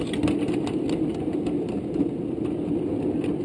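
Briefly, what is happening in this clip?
Ride-on miniature railway train rolling along its track with a steady rumble, overlaid by scattered clicks and rattles from the wheels and cars.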